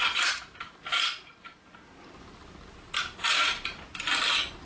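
Metal clicks and rattles of a guide fence being fitted to the steel base plate of a DeWalt Atomic cordless circular saw and worked with a hex key. Two sharp clicks come in the first second or so, then after a pause a few short scraping clatters.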